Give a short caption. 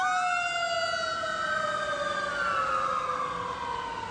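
Fire truck sirens wailing.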